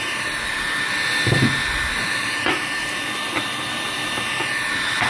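Electric heat gun running, a steady blowing hiss with a faint whistle, as it shrinks a plastic seal band onto a jar lid. A few short, sharp knocks sound over it.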